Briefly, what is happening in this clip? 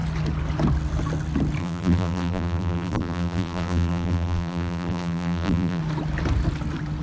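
Motorboat engine idling with a steady low hum, with scattered light knocks over it.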